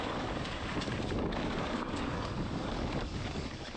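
Wind buffeting the microphone: a loud, uneven, deep rushing noise.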